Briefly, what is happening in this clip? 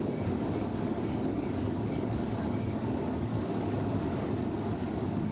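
Steady rushing airflow in a glider's cockpit in flight, with no change in level.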